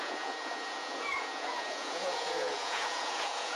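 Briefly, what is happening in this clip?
A vacuum-type blower motor runs steadily with a continuous rush of air, used on a wet Newfoundland puppy after its bath.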